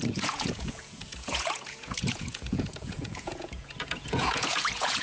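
Landing net splashing through lake water as a crappie is scooped up beside a boat, with irregular splashes and knocks that are busiest near the end.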